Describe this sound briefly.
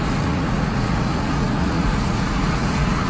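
Heavy diesel truck engine running steadily under a constant hiss of water spray.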